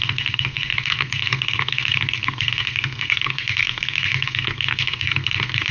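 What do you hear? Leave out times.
Fast touch typing, about 138 words a minute, on a 60% mechanical keyboard with lubed Cherry MX Black (retooled) linear switches on an aluminium half-plate and PBT keycaps: a dense, continuous stream of keystrokes.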